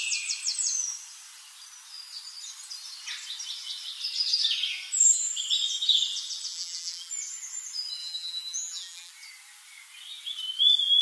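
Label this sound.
songbird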